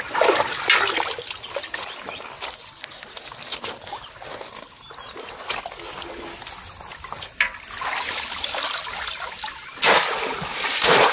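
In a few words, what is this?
water splashing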